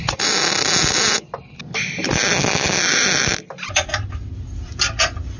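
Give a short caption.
Miller 252 MIG welder arc running as a steady crackling hiss.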